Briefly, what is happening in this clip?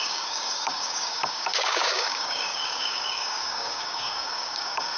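A steady high-pitched insect drone over a quiet creek.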